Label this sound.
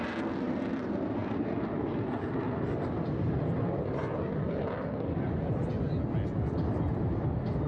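jet engine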